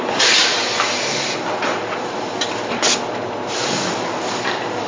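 Fish packing line conveyors running steadily. There are two short hisses of compressed air, about half a second in and again about three seconds in, from the line's pneumatic grippers, along with a few light clicks.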